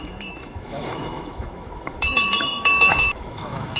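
A small metal chime ringing. A light strike comes at the start, a quick cluster of strikes follows about two seconds in, and one more comes near the end. Each strike leaves a short ringing tone at the same few pitches.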